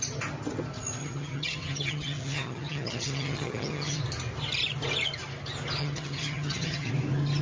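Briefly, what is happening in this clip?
A flock of budgerigars chattering and chirping continuously, with sharp squawks mixed in, over a steady low hum.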